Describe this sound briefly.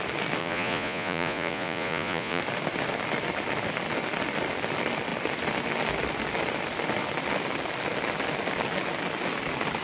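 Steady rain falling on a concrete rooftop terrace and the trees around it.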